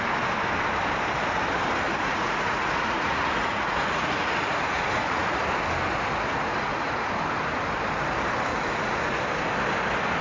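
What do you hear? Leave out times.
Road traffic: a steady noise of vehicles passing, swelling a little a few times as they go by.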